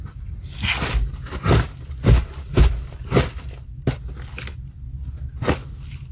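A person moving about and handling things right by the microphone: a string of about eight sharp knocks and crunches, the loudest in the middle, over a low steady hum.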